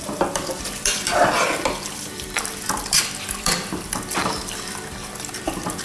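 Boiled water pouring into a pot of oil-coated rice, sizzling as it hits the hot pot, while a silicone spatula stirs and scrapes the rice. There are a few light knocks of the spatula against the pot.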